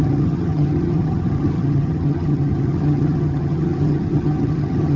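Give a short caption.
Cabin noise of a Boeing 747-400 in its climb after takeoff: the steady drone of its four jet engines and the airflow past the fuselage, heard from inside the cabin, with a low steady hum.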